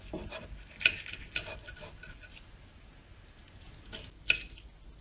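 Knife and fork cutting into an oven-roasted chicken leg quarter on a plate: small scraping and crunching sounds with scattered clinks of cutlery on the plate, two of them sharp, about a second in and near the end.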